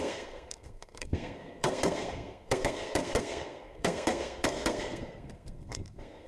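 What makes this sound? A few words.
pistol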